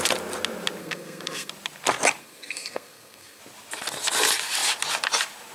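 Handling noise of a camera being taken off its tripod: scattered small clicks and rubbing, with two sharp clicks a little after two seconds in and a stretch of rustling near the end.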